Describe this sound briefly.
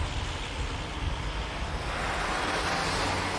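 Cars driving past on a residential street.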